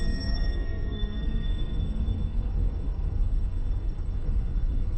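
Steady low road and engine rumble heard inside the cabin of a moving van. A single bell-like chime rings out at the very start and fades away over about two seconds.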